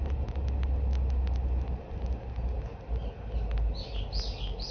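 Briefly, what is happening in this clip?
Outdoor ambience.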